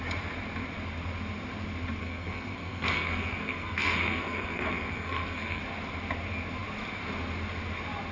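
Small go-kart engines idling steadily with the karts stopped. Two sudden louder noises come about three and four seconds in, the second sharper and fading over about a second.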